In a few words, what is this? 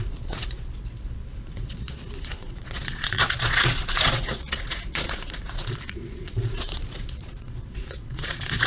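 card pack wrapper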